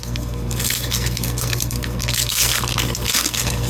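A trading-card pack wrapper crinkling and tearing as it is opened by hand: a run of short, irregular crackles, over a steady low electrical hum.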